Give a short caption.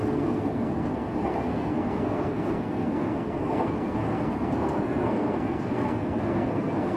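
Electric local train running along the track, heard from on board: a steady rumble of wheels on rail.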